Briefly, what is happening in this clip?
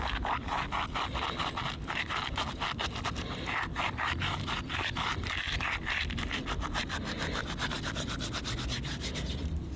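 Cumin seeds crushed by rubbing between the fingers over a pot of minced meat.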